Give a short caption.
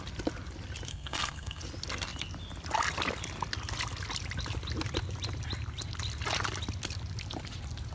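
Hands squelching and splashing in shallow muddy water, with a few short, sharp wet splats.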